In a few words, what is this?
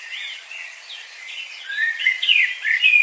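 bird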